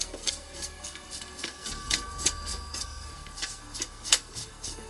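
Irregular light clicks and ticks, a few a second, from an airsoft M4's barrel extension and small parts being handled and screwed on by hand, with one sharper click about four seconds in.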